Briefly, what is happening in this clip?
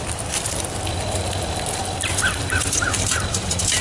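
Gray squirrel chewing and cracking seeds close to the microphone.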